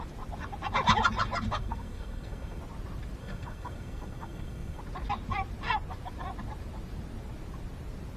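Chicken clucking in short runs of quick clucks. The loudest run comes about half a second in and another a little after four and a half seconds in.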